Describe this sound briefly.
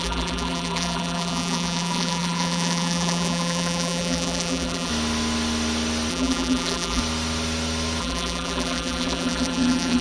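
A steady machine hum made of several tones that drift slowly upward in pitch.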